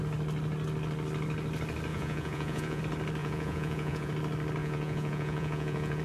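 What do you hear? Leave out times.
Outrigger boat's (bangka's) engine running steadily at an even speed, with the wash of water rushing past the hull and outriggers.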